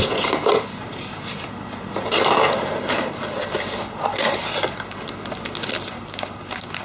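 Cardboard and paper packaging being handled: rustling and sliding of card with scattered light scrapes and clicks, and a sharp knock about half a second in.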